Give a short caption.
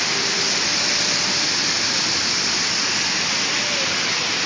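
Water pouring over a low masonry weir and running across rocks below: a steady, loud rushing splash.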